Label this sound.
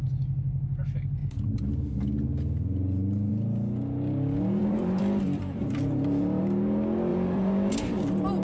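car engine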